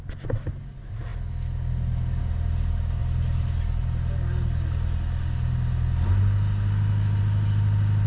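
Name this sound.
boat engine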